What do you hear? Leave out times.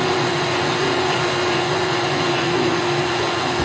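Small personal blender's motor running at a steady speed, its blades puréeing fresh peppers, onion, garlic and spices into a paste. A steady whine with one clear hum-like tone and no pauses.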